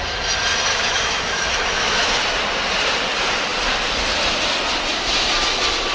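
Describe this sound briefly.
Boeing 767-300 freighter's two turbofan engines on a low landing approach: a loud whine of several high tones that drift slightly down in pitch.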